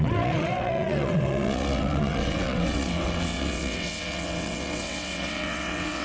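Engine of a lifted side-by-side UTV revving up and down, then held at steady high revs under full throttle from about one and a half seconds in.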